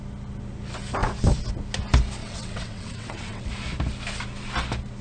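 A paper colouring-book page being turned: a rustle with a couple of sharp flaps about a second in, then fainter rustling of the paper.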